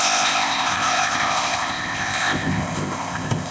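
Small engine of a two-wheel farm tractor running steadily with a fast, even chugging beat while hauling a trailer loaded with sacks of rice.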